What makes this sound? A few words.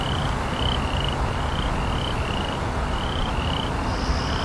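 chirping animal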